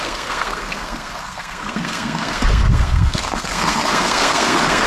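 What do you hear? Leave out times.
Small sea waves washing in over rocks and pebbles at the water's edge.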